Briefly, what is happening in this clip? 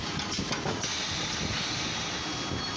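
Automatic projection welding machine cycling.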